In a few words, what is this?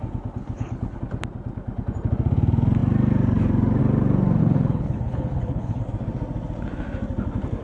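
motorcycle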